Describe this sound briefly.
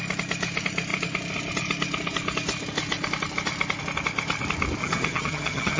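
Puch moped's two-stroke engine with a 70cc TRD cylinder and Stage6 exhaust, running steadily on the stand.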